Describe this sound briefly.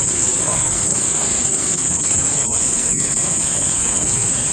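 Insect chorus.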